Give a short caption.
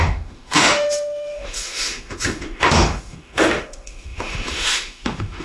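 Flush-mount hood latches on a carbon-fibre hood being worked by hand.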